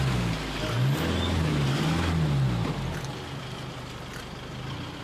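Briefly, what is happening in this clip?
Isuzu D-Max pickup's diesel engine revving up and down under load as it tows a camper trailer down a steep drop into a muddy creek and drives through the water. Two long spells of revving, the revs rising and falling, with a dip in between, over the noise of the wheels in the mud and water.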